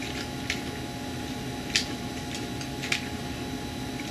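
Keys of a Commodore 128 keyboard pressed one at a time to type a LOAD command, a handful of separate clicks at an uneven pace, the sharpest about two and three seconds in. The keyboard is responding again after the CIA chip was replaced.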